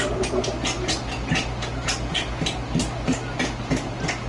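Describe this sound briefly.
Pots boiling on a gas stove.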